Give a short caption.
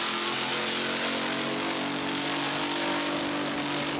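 Loud car engine running.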